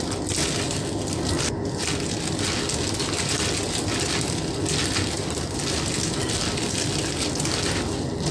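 Clear plastic food-prep glove crinkling as a gloved hand tosses and squeezes sauce-coated glass noodles on a plate: faint, irregular crinkles and rustles.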